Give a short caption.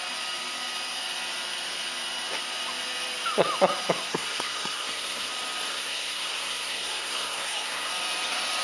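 iRobot Roomba robot vacuum running, a steady whirring hiss with a faint whine that comes and goes.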